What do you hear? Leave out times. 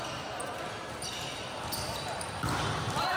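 Indoor volleyball rally in a large, echoing sports hall.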